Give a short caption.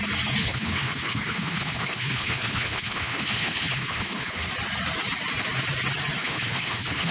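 Compressed-air spray gun hissing steadily as it sprays clear matte melamine lacquer.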